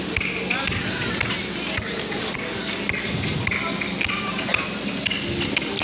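A steady beat of sharp taps or clicks, about two a second, over a faint background murmur.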